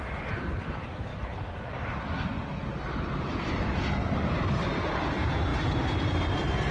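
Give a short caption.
Jet aircraft flying low overhead, their engines whining over a steady roar.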